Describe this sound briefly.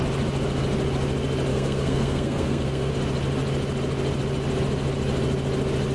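Helicopter in flight, heard from inside the cabin: the engine and rotor make a constant, even drone with a steady low hum.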